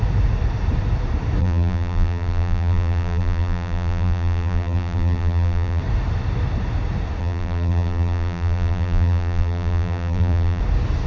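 Electric suburban train running at speed, heard from inside the carriage: a low, steady rumble.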